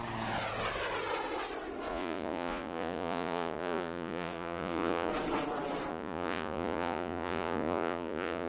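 The Screamin' Sasquatch jet Waco biplane's Pratt & Whitney R-985 nine-cylinder radial engine and propeller, together with its belly-mounted General Electric CJ610 turbojet, running loud and steady. Its pitch falls as it passes at the start, then it climbs steeply away.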